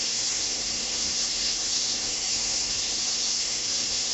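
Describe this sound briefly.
Kitchen faucet running steadily, its stream splashing into a stainless steel sink and through wet hair being rinsed and shampooed under it.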